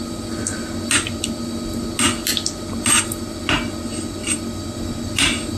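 Ladle knocking and scraping against the stainless-steel inner pot of an Instant Pot while curry is scooped out: six or so short, sharp clicks and taps, irregularly spaced, over a faint steady hum.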